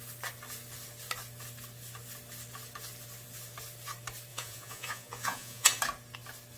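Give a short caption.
Wooden spatula stirring dried shredded squid in a sticky gochujang sauce in a frying pan, giving scattered light clicks and scrapes against the pan.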